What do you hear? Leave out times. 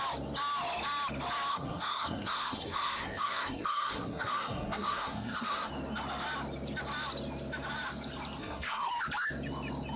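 Wild birds calling in a long run of quick, repeated arched notes, several voices overlapping.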